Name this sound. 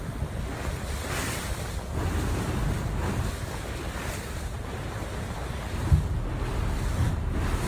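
wind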